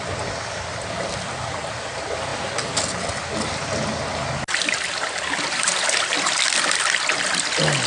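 Shallow mountain stream running over rocks, faint at first. After a sudden cut about halfway through, it turns into close, louder trickling and splashing as hands work a bag of caught fish in the water.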